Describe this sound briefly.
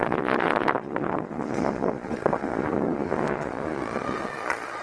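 Wind rushing over the microphone of a moving bike-mounted camera, mixed with road rumble.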